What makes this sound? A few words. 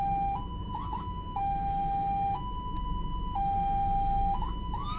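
ambulance siren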